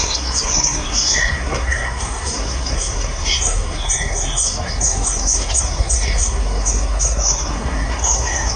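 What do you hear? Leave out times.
Several songbirds singing at once in the treetops: overlapping trills, chirps and short warbled phrases, with a low steady rumble underneath.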